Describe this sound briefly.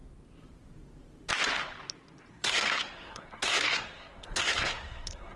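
Henry AR-7 semi-automatic .22 rimfire survival rifle firing CCI Mini Mag 36-grain hollow points.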